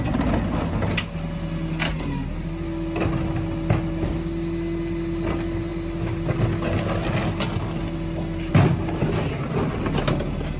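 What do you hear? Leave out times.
Rear-loader garbage truck running while its hydraulic bin lifter tips three wheelie bins into the hopper.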